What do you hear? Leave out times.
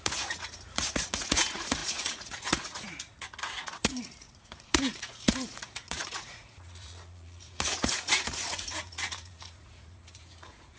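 Boxing gloves thudding on a Ringside heavy punching bag in bursts of quick combinations, with short pauses between the flurries.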